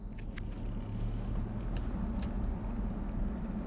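Car engine and tyre noise heard from inside the cabin while driving slowly, a steady low hum with a few faint clicks.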